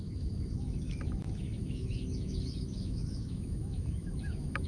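Outdoor ambience: a steady low rumble with faint bird chirps over it.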